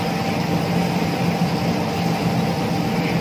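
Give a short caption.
Gravity-feed spray gun spraying clear coat onto a motorbike fairing panel, its air hiss starting and stopping with the trigger in several passes.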